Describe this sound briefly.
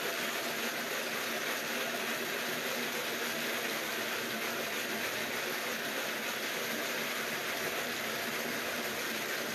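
Wooden-slat dog treadmill (slat mill) running under a running dog: a steady, unbroken rolling rattle of the slats over the rollers.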